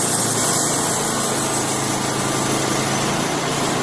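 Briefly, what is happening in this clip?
A Wood-Mizer LT35 HD sawmill's engine runs steadily.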